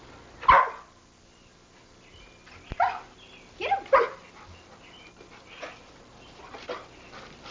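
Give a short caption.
A dog barking in short, sharp barks.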